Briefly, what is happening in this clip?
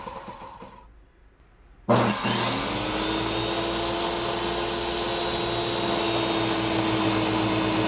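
Small benchtop table saw switched on and spinning up to a steady whine while a block of dark hardwood for a knife handle is fed through its blade to cut it in half.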